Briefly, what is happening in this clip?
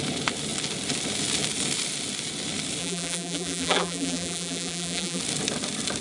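Bacon strips and a burger patty sizzling in a cast iron skillet on a camp stove, with a few sharp clicks along the way.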